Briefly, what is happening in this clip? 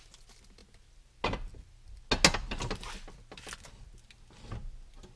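Knocks, thuds and rattles as a bucket seat is set down and shifted on its loosely bolted seat bracket and a person settles into it.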